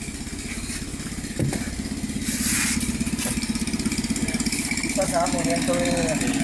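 Small boat outboard motor running slowly, with an even pulsing rumble that grows gradually louder as a lancha passes close by. A single sharp knock about one and a half seconds in.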